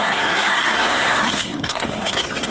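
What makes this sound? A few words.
ice auger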